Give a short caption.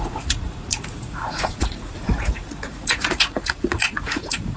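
Close-miked eating sounds of soft matcha mousse cake: many short wet mouth smacks and chewing clicks, with a metal knife and fork tapping and scraping on the cake's plastic tray.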